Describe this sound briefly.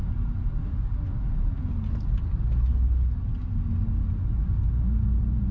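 Steady low rumble of a car's engine and tyres heard from inside the cabin while driving slowly, with small rises and falls in engine pitch.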